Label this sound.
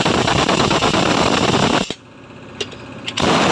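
impact wrench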